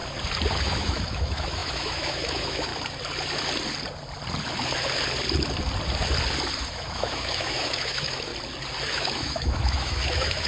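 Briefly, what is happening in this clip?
Remora Solo rotary hull-cleaning brush spinning at the waterline, churning and splashing water against the boat's hull as it scrubs off slime and moss.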